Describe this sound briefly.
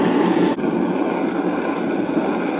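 Kitchen blowtorch flame hissing steadily as it caramelizes sugar on top of steamed cakes.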